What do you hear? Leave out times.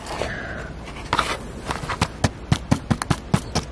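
A small digging pick chipping and scraping at a water-softened plaster dig block, making rapid irregular clicks and short scrapes as crumbs break off.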